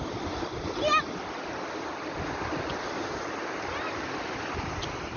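Small surf breaking and washing up the sand in a steady rush. About a second in, a brief high-pitched voice calls out once.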